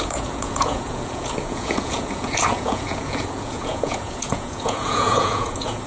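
A person chewing a mouthful of instant ramen noodles with the mouth closed: faint wet mouth clicks and smacks scattered through the chewing.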